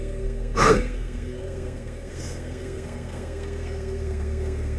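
Adventure motorcycle engine running steadily at low speed on a grassy dirt track, with a brief burst of noise about a second in.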